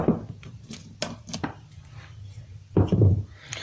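Handling noise: a few scattered clicks and knocks as hands pull blue painter's tape off a metal-leafed fishing lure and crumple it, with a louder cluster of crackles about three seconds in.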